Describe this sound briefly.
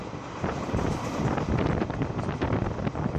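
Passenger train running at speed, heard from an open coach door: wheels clattering over the rails amid steady wind and running noise.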